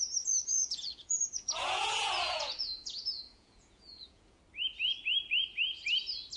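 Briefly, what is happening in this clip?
Birds chirping.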